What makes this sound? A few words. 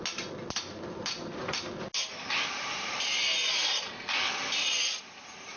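hammer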